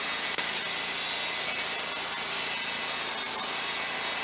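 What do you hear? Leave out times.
Wood-Mizer LT15 Go portable bandsaw mill sawing through a hemlock log, the engine running steadily under load under the hiss of the blade cutting wood.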